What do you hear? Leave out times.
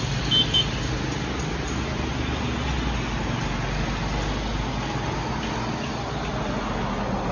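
Jet airliner flying overhead.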